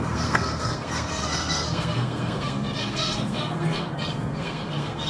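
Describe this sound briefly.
Eurasian siskins twittering: repeated fast, warbling runs of high notes.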